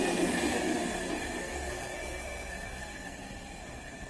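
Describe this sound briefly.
SNCB passenger train of M4 coaches rolling past close by, a steady rush and rumble of wheels on rail.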